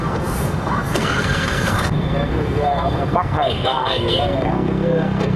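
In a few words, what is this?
street traffic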